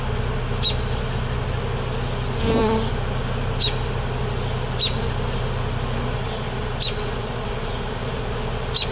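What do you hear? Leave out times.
Swarm of honeybees buzzing steadily around a swarm-catching box.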